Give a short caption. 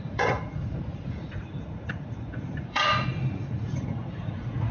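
Metal frame pieces of a flat-pack shoe bench knocking and clinking against each other and the tiled floor as they are handled. A few scattered knocks and small ticks.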